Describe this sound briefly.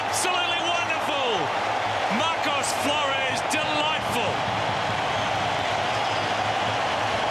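Football stadium crowd cheering a home goal: a steady roar of many voices.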